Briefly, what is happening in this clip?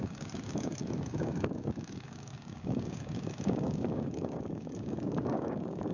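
Moki 250 cc four-stroke radial engine of a giant-scale RC Hellcat idling, turning a 32-inch three-blade propeller. Its level and pitch shift a few times as the model taxis out.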